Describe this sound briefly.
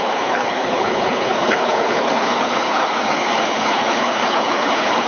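Homemade turbocharger jet engine running with a steady, loud roar.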